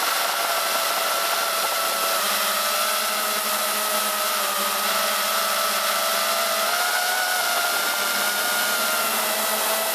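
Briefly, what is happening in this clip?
FPV quadcopter's brushless motors and propellers whining steadily.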